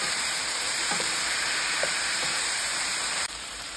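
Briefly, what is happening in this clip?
Chicken and vegetables sizzling in a hot nonstick frying pan.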